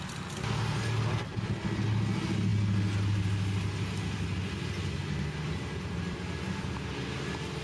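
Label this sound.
tractor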